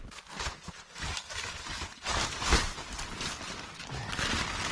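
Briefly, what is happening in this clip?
Nylon tarp rustling and crinkling as it is shaken out and spread by hand.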